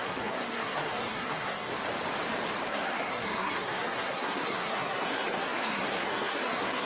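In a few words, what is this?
river rapids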